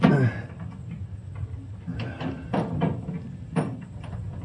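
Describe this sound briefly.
Nuts being threaded by hand onto stainless steel bolts from under a pickup's bed: sporadic small metallic clicks and scrapes.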